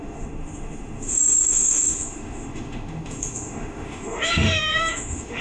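Domestic cat meowing twice in the second half, two drawn-out meows about a second apart, the second louder. Earlier, about a second in, a short hissing noise lasting under a second.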